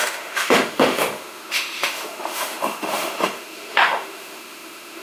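A series of light clicks and knocks from spice jars and a plastic jar lid being handled on a kitchen counter, about eight in all, the sharpest one about four seconds in.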